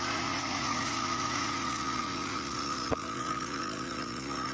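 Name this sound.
power tiller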